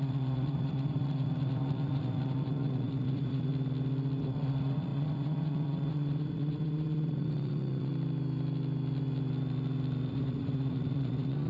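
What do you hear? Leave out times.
Multicopter's electric motors and propellers, heard from a camera mounted on the aircraft: a loud, steady whine of several pitches that shift up and down a little several times as the throttle changes.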